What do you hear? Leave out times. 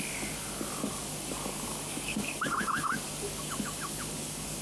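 Woodland birdsong: short whistled notes and quick runs of downward-sweeping chirps, with irregular soft knocks scattered through, over a steady low hum.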